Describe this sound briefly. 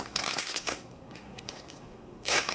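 Foil-lined wrapper of a fruit nougat bar crinkling as it is peeled open by hand.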